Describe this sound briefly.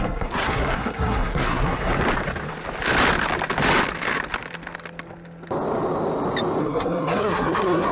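A car crashing off the road and tumbling.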